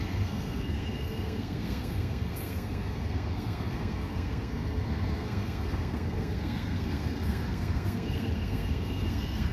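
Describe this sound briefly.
Double-stack intermodal freight train rolling past on a curve: a steady low rumble of cars and wheels, with thin high wheel squeals that come and go.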